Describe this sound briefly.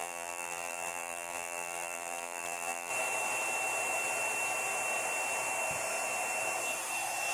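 Handheld hair dryer running steadily, blowing air across wet acrylic paint.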